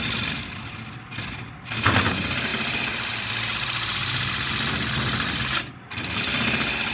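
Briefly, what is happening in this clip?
A wood lathe spinning a large oak blank while a turning gouge cuts it: a rough, hissing scrape of shavings that comes in several stretches with brief breaks and a few louder strokes.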